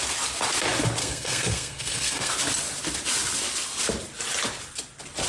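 Rustling and scattered light clicks and knocks from handling the stroller's fabric storage basket and plastic-and-metal frame during assembly, the loudest knock about half a second in.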